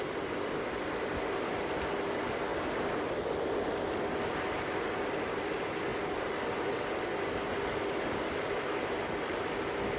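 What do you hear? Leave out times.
Helicopter's turbine engines and rotor running steadily at high power on the ground, held down by anchors during a tethered strength test. A dense, even roar with a steady high whine on top.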